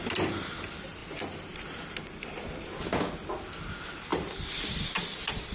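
Handling noise: about half a dozen sharp clicks and taps scattered over a faint steady background. The loudest come about a third of a second in and about five seconds in.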